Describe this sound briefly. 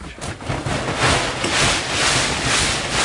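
Snow sliding and scraping off a canvas wall-tent roof in a long rushing, pulsing slide, knocked loose as a metal stovepipe is pushed up through the roof jack and the canvas is slapped from inside.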